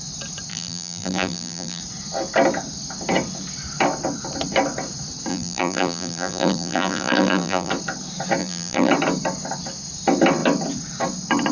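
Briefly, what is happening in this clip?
Steady high insect chorus.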